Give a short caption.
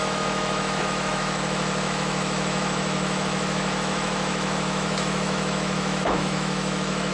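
2000 Lexus RX 300's 3.0-litre V6 running through a Delta dual exhaust with the OEM resonator: revs held up and stepped higher several times.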